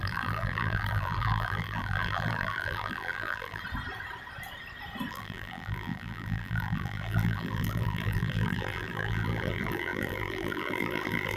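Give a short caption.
Heavy rain falling in a steady downpour, a continuous hiss and patter, with irregular low rumbling that comes and goes.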